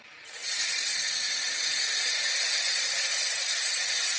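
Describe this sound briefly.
A 7/16-inch twist drill, turning in a milling machine's spindle, boring a hole into a metal gear with coolant.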